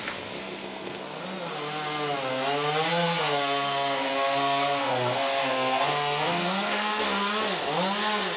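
Powered pole saw cutting into a dead pine trunk, its motor pitch wavering as the chain bites into the wood. Near the end the pitch dips and rises twice, then falls away.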